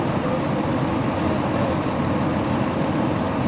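A large diesel engine idling: a steady, loud, low rumble with no change in pace.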